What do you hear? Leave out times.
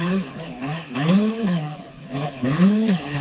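Dirt bike engine revving up and down over and over, its pitch rising and falling sharply with each burst of throttle.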